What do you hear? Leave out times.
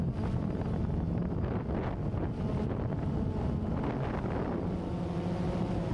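Small camera drone's electric motors and propellers running continuously, a steady whine whose pitch shifts now and then as it manoeuvres, with wind buffeting the microphone.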